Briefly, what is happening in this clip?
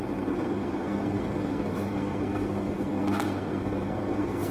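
Kitchen knife slicing tomato on a plastic cutting board: about six short taps of the blade against the board, spaced irregularly, over a steady low hum.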